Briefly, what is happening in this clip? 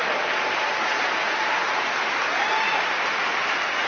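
A large audience applauding steadily.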